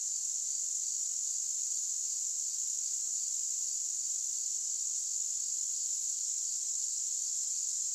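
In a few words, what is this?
insects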